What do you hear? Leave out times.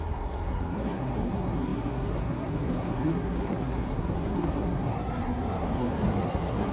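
Low rumble of an approaching Irish Rail 2600 class diesel multiple unit, growing slowly louder as it nears the level crossing.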